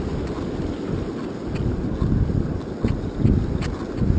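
Wind buffeting the microphone with a loud low rumble, over the wash of breaking surf. A few light clicks come through in the middle.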